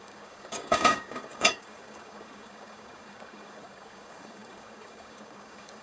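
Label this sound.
pouring water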